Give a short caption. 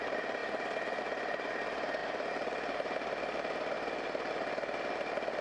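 Engine of the small motor vehicle carrying the camera, running steadily at an even cruising speed. Road and wind noise mix in, and the sound hardly changes throughout.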